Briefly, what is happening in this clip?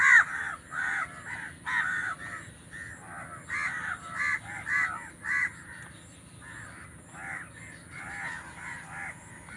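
Crows cawing over and over, in quick runs of short calls.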